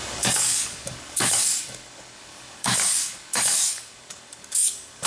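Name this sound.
spray can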